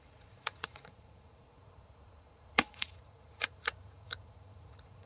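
Bolt of a scoped, suppressed bolt-action .22 rifle being worked by hand: a series of about seven sharp metallic clicks, several in quick pairs, the loudest a little under three seconds in.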